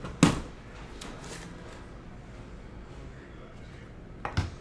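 Trading cards being handled: a sharp tap or knock about half a second in, a few light clicks and rustles, then two quick taps near the end.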